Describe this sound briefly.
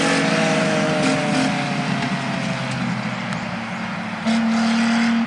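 Fordson Dexta tractor fitted with a Ford Granada V6 engine running at speed, its engine note slowly falling in pitch and fading.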